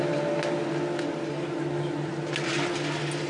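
A steady low hum of held tones, broken by a few sharp clicks, one about half a second in and a louder one near two and a half seconds in.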